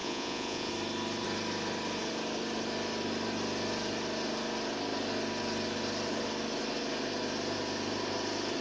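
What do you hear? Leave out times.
Universal testing machine's hydraulic pump and motor running steadily while it loads a cement mortar cube in compression.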